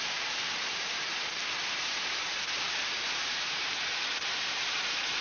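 Steady hissing rush inside the cab of a South African Railways class 25 condensing steam locomotive on the move, with no exhaust beat; it stops abruptly near the end.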